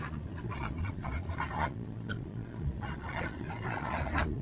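A wet paintbrush scrubbing back and forth over a canvas, wetting it with plain water: faint, quick scratchy strokes.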